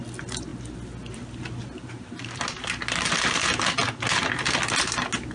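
A plastic shredded-cheese bag crinkling as it is handled. The crinkling starts about halfway in and comes in quick, crackly bursts.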